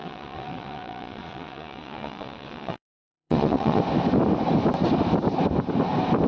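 Running noise of a passenger train heard from on board: a steady rumble that cuts out for half a second a little past the middle. It comes back much louder, with wheel-and-rail clatter and irregular knocks.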